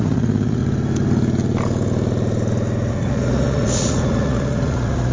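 Indian Scout Bobber's V-twin engine running steadily at low speed, heard from the rider's seat. A brief hiss comes about three and a half seconds in.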